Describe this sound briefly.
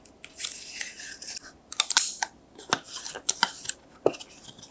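A spoon scraping and tapping yogurt out of plastic cups into a glass mixing bowl. Scattered sharp clicks and taps.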